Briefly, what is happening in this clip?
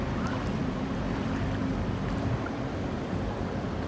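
Floodwater moving and wind on the microphone.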